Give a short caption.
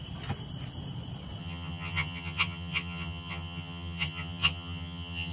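Small, sharp metal clicks and clinks at irregular intervals: steel clamping washers and a nut being fitted by hand onto the shaft of a brush cutter's round toothed blade.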